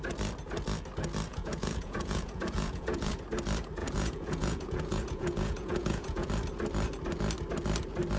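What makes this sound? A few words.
hot-bulb engine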